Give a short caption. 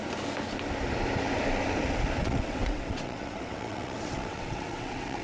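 Bionaire evaporative humidifier's fan running with a steady rush of air and a low hum.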